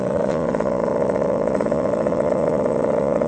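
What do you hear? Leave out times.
Taylor RC 35cc two-stroke gas engine of a 1/5-scale RC car running at steady revs.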